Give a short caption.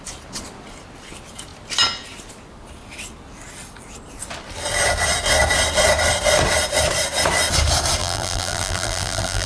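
A bristle brush working paint stripper over a cast-iron hand grain mill to lift the old paint and rust.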